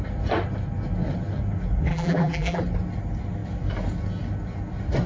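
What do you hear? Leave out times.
Metal dental pick scraping and picking debris off teeth.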